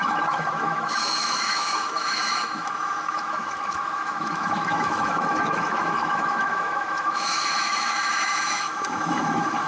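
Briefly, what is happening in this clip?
Scuba diver breathing through a regulator underwater.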